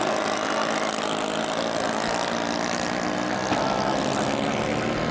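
Twin engines of a radio-controlled model flying boat running steadily as it flies low past over the water.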